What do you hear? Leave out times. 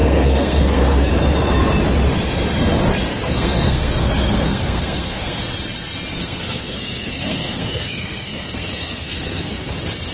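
Freight train of double-stack container cars, gondolas and boxcars rolling past. Its steel wheels make a steady rumble on the rails, with brief high-pitched wheel squeals now and then.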